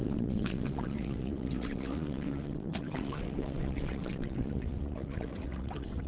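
Wind buffeting the microphone in a steady low rumble, with small waves lapping on a stony shore in scattered light splashes and ticks.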